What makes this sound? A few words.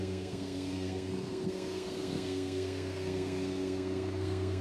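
engine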